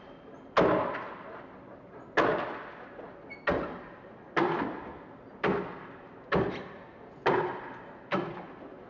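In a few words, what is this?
axe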